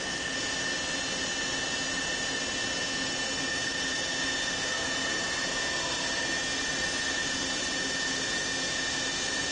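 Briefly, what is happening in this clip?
1984 OM TM2-10N CNC lathe running under power.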